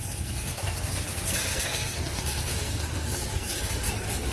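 Metal shopping cart rolling over asphalt, a steady low rumble.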